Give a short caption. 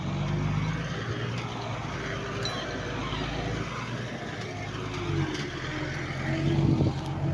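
Diesel engine of heavy construction machinery running and working, its pitch rising and falling with the load.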